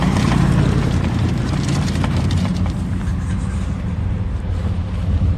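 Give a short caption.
Lawn-Boy push mower, engine off, rolled over asphalt with its wheels and loose parts rattling, over a steady low vehicle-engine hum.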